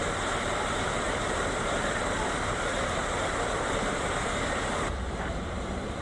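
Steady outdoor vehicle noise, an even rushing hiss. About four and a half seconds in it cuts abruptly to a quieter low engine hum.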